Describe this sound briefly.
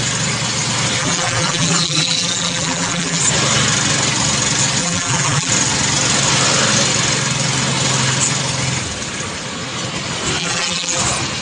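Engine and road noise of a moving vehicle, heard from on board.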